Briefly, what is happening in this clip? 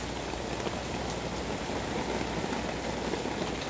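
Steady typhoon rain falling on a wet concrete yard and foliage.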